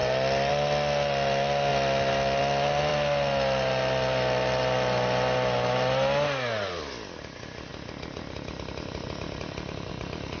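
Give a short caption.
Geared Stihl MS070 two-stroke chainsaw cutting through a log at full throttle, its pitch wavering under load.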